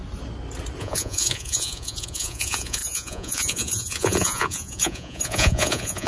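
A ring of keys jangling and clinking, with small irregular clicks and knocks, as the key is brought to the steering-column ignition.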